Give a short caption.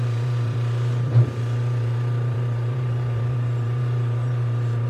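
Electric buffer motor running steadily with a low hum and a faint steady whine.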